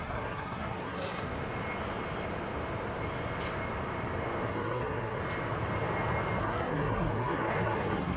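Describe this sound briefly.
Boeing 767-300ER's twin turbofan engines at takeoff power.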